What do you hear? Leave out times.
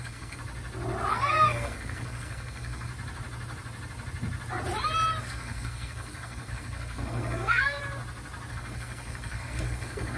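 A cat meowing faintly in the background.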